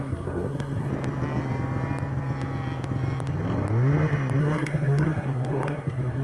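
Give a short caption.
Snowmobile engine running and revving, its pitch rising and falling again and again as the throttle is opened and eased off.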